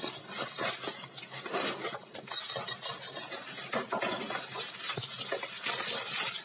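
Plastic bubble wrap crinkling and rustling in short crackles as it is cut with a utility knife and peeled off a cardboard box, with one sharp click about four and a half seconds in.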